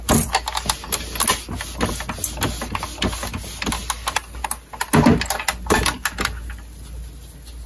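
A steam iron and hands working folded cotton fabric on a padded ironing board: a run of small clicks and knocks, with two louder thumps about five and six seconds in.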